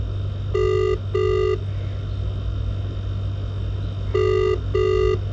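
Smartphone's outgoing call ringback tone from its speaker while the call is still unanswered: two short beeps, a pause of about three seconds, then two more, over a faint steady low hum.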